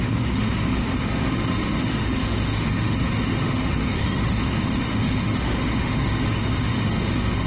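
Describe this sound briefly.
A steady low rumbling drone, like machinery running, holding at an even level throughout.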